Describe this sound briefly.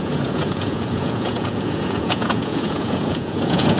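Automatic car wash heard from inside the car's cabin: foam cloth brushes slap and scrub against the body and windows in loud, rhythmic surges.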